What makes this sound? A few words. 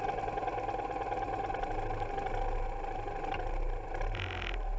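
motorcycle engine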